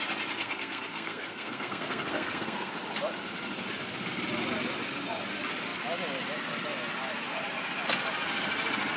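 A golf club striking the ball on a tee shot: one sharp crack about eight seconds in, with a fainter click about three seconds in, over a steady outdoor background.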